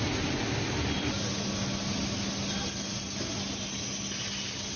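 Automatic powder coating line running: a steady, loud rush of air and machinery with a low hum that drops to a lower pitch about a second in.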